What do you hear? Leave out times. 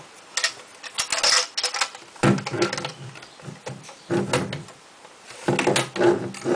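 Plastic Lego bricks clicking and clattering as they are handled and pressed together, in irregular taps with several louder clusters of clatter.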